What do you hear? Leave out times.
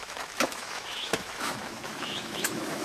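Steady rain falling, drops pattering on a camping tarp, with scattered sharp taps and knocks.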